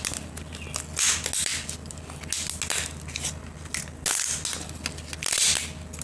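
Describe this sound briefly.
Plastic laptop battery pack casing being pried apart with a screwdriver: a series of sharp, irregular cracks and snaps as the glued seam gives way.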